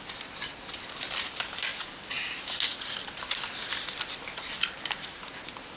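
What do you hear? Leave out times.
Sheet of origami paper being handled, turned over and folded: scattered crisp rustles and crease snaps.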